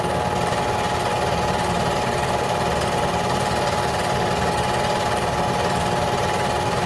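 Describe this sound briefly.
Film projector running steadily: a continuous motor whir with a fast, even mechanical clatter from the film drive, unchanging throughout.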